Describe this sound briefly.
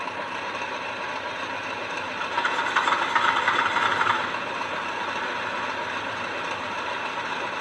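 Recorded Class 50 diesel sound from the DCC sound decoders of two model locomotives, played through small speakers. The English Electric engine sound idles and slowly builds.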